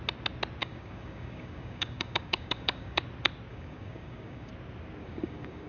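Quick, sharp taps on the water in an eel burrow to lure the eel out, about six a second, in two short runs: one at the start and one from about two seconds in.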